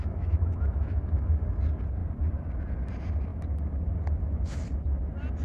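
Steady low rumble of wind buffeting the microphone, with a few faint, short bird chirps over it.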